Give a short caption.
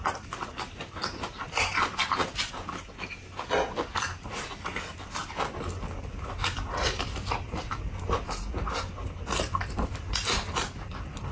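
Close-miked chewing and biting of braised pork leg eaten by hand.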